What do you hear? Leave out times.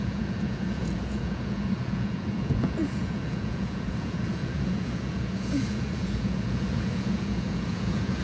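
Freight train tank cars rolling steadily past a grade crossing: a continuous rumble of steel wheels on the rails, with a few faint clicks.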